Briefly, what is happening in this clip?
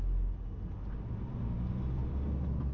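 Inside the cab of an IVECO HGV: the engine and road noise run steadily as the truck drives on.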